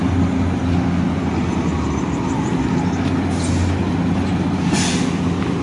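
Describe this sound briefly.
Heavy diesel engine running steadily.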